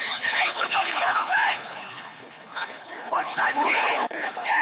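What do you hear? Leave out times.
Indistinct shouted calls from players and spectators across an open soccer field, coming in bursts with no clear words.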